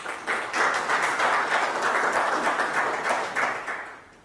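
Audience applauding, starting abruptly and dying away about four seconds in.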